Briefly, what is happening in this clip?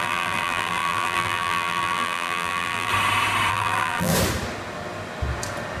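Haas VF-4 CNC vertical machining center running inside its closed enclosure: a steady whine over a hiss.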